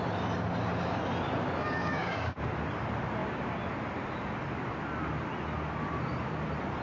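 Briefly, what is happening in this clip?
Outdoor riverside park ambience.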